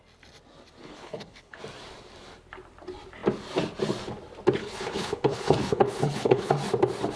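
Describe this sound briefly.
A wooden drawer pushed and pulled in its cabinet opening.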